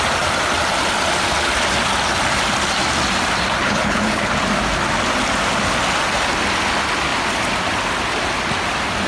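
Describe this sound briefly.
A rocky forest stream flowing, a steady rushing of water over stones.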